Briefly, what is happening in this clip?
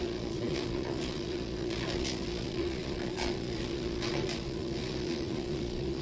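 Steady low electrical hum of room tone.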